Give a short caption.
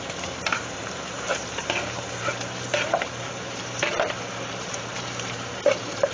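Wooden spoon stirring baked beans into ground beef in a stainless steel skillet: a steady low sizzle from the hot pan.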